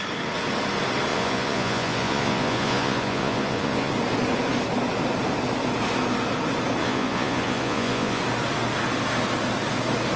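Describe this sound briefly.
6FT-PA soybean grits milling machine running: a steady mechanical din with faint whining tones.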